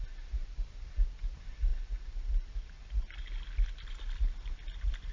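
A hooked fish splashing and thrashing at the surface, starting about three seconds in, with irregular low thumps on the microphone throughout.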